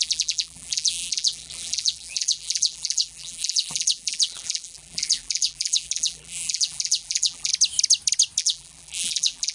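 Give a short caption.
Bar-winged prinia (ciblek) singing vigorously.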